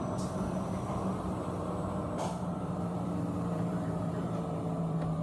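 Car wash dryer blowers running with a steady hum, heard from inside a car through a partly opened window, with a sharp click about two and a half seconds in.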